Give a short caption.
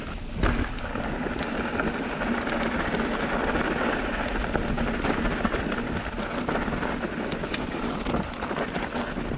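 Mountain bike rolling down a dirt trail: a dense rush of tyre and wind noise with scattered clicks and knocks from the bike clattering over rough ground.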